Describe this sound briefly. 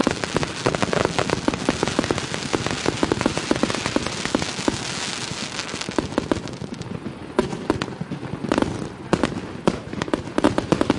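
A 120-shot multi-calibre firework cake (FP B337 battery) firing.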